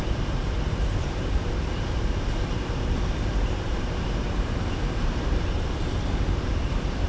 Poznan, Park Solacki - wood works
man working a power saw, cutting a fallen tree into logs. (roland r-07)
wielkopolskie, Polska, 22 August, 08:18